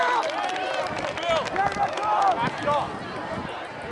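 Many voices shouting and talking over one another at once, from players on the field and spectators in the stands, with no single clear speaker.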